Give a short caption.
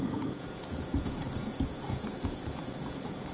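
Wire whisk beating thick cheesecake batter in a glass measuring jug. It comes in bursts of rapid clicking as the wires strike the glass, with softer, wetter strokes in between.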